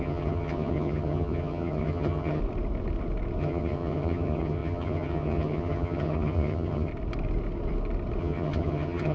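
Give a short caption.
Steady wind rush buffeting the microphone of a camera on a moving bicycle, mixed with the rumble of the bicycle's tyres rolling on tarmac.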